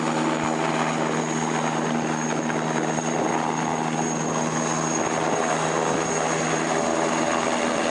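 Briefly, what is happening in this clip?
Eurocopter Tiger attack helicopter flying low, its twin MTR390 turboshaft engines and four-blade rotor running loud and steady, with a constant high-pitched whine over the rotor noise.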